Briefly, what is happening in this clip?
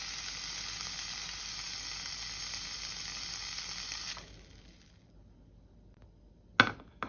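Pork-belly-wrapped cherry tomato skewers sizzling in a frying pan, being finished on high heat to crisp the surface.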